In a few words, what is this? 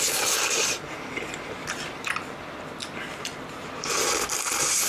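slurping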